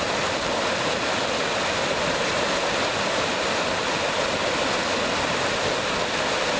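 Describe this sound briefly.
Mountain stream rushing over boulders and small cascades.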